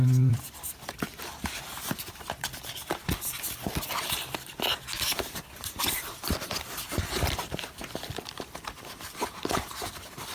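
A brief steady hum of a voice at the very start, then scattered clicks and rustling from handling Bose QuietComfort 35 headphones and fitting them into their fabric carrying case.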